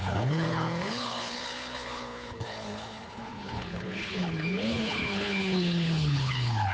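Rally car engine driven hard on a special stage, its revs dipping and climbing again several times as the driver lifts and changes gear, then falling in one long slide near the end as the car pulls away.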